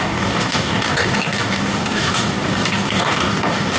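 Small cardboard-and-plastic servo box being handled and opened by hand: irregular light clicks and rustles of packaging, over a steady low hum.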